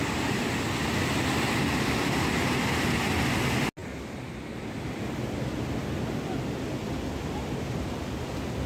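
Steady rush of a flowing mountain stream. It cuts off abruptly about four seconds in and comes back softer and duller.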